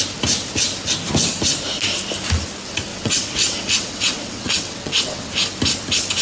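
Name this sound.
marker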